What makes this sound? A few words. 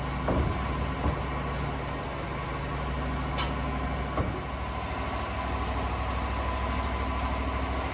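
log handling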